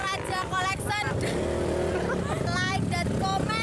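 Trail motorcycle engine running under load on a dirt hill climb, with people shouting over it.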